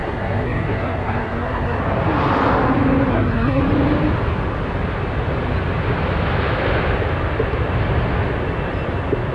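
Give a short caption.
Turbofan engines of a Middle East Airlines Airbus A321neo running as it lands and rolls out along the runway.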